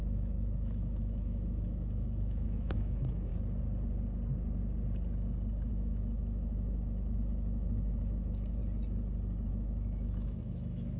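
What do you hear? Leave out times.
Steady low rumble of vehicle engines running close by in the street.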